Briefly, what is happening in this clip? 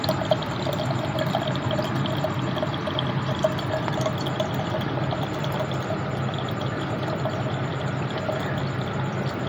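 Small homemade cement tabletop fountain running: water pours steadily down its leaf-shaped channels and splashes into a clay pot, over the low steady hum of its mini pump motor.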